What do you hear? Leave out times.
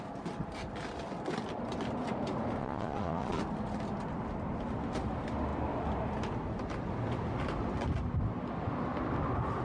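Hands repairing a burst copper pipe, wrapping tape and fitting hose clamps: scattered small clicks and rustles.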